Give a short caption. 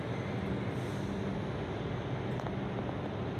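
R142 subway car running between stations, heard from inside the car: a steady, loud rumble and roar of wheels on rail, with a few sharp clicks along the way.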